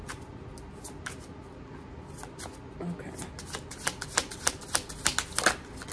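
A deck of oracle cards shuffled by hand, overhand from one hand to the other: soft, quick card clicks and slaps, sparse at first and coming fast and louder in the last two seconds.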